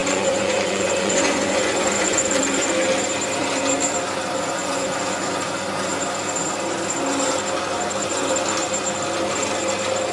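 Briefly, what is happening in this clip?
A Rong Fu 4x6 horizontal metal-cutting bandsaw, fitted with a new bimetal blade, runs steadily while cutting a metal rod clamped in its vise, with a steady whine over its motor hum.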